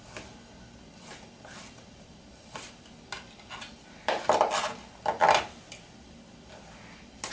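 Chef's knife slicing pork loin into thin strips on a plastic cutting board, the blade tapping the board with each cut. Two louder clatters come about halfway through.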